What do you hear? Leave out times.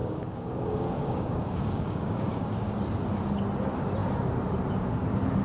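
Small birds chirping now and then in short, high notes over a low, steady background rumble.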